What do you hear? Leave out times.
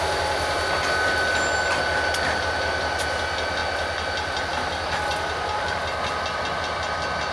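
Two diesel locomotives running light past the listener and pulling away down the track.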